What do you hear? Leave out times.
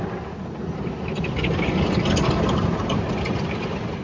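Rotating cloth brushes of an automatic tunnel car wash scrubbing over a car's windshield, heard from inside the cabin as a steady swishing rumble that swells and fades as the brushes pass.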